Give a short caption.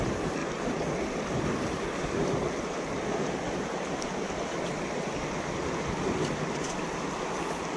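Shallow mountain creek rushing steadily over rocks and riffles.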